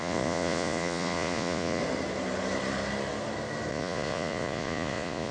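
Racing engine running hard, its pitch stepping and sliding up and down as the revs change.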